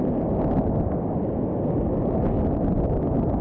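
Whitewater rapids rushing close around a kayak, a loud, steady churning of water with scattered splashes, with wind noise on the microphone.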